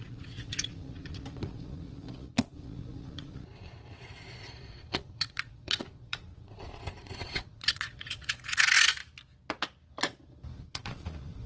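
Snap-off utility knife slicing through a sheet of black rubber shoe-sole material along a steel ruler, with sharp clicks and taps of the ruler and blade on the bench. There are scraping cut strokes, the loudest about nine seconds in.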